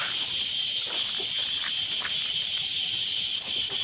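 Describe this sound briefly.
A steady high-pitched insect chorus, with scattered sharp clicks and light rattles of split bamboo strips being threaded into a woven basket.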